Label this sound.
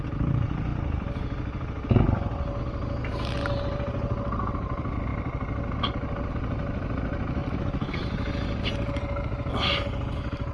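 motorcycle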